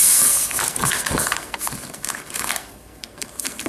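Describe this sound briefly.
Cardboard box flaps and plastic wrapping being handled by hand: irregular crinkling and rustling.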